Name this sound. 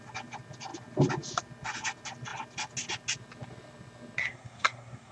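clicks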